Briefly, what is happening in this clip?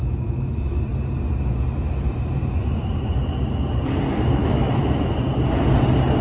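New York City Subway R160 train running with a heavy rumble and long, steady, high-pitched wheel squeals that hold, break off and come back at a slightly different pitch.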